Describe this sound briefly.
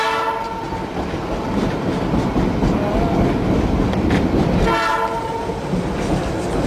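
A train locomotive sounds its horn in three blasts, long, short and long, each a full chord of several tones. Between the blasts is the steady running rumble and clatter of the moving train.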